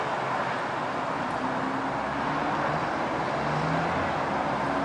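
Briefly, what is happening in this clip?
Steady road traffic: cars passing, a continuous wash of tyre noise with low engine hums that slowly shift in pitch.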